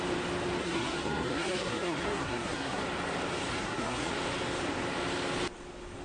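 Passenger boat's engine hum with a steady rushing noise, cutting off abruptly about five and a half seconds in to a quieter, duller background.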